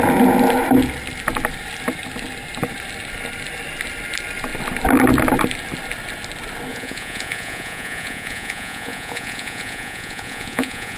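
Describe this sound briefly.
Underwater sound picked up through a speargun-mounted camera housing: a faint steady water hiss with scattered sharp clicks and knocks, and a few short muffled rushing bursts.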